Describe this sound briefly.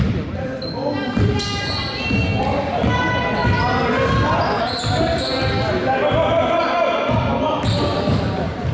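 A basketball bouncing on a gym floor during play, with players and spectators talking and calling out. It echoes around a large gym.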